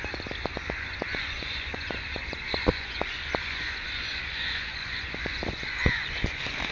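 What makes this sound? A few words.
birds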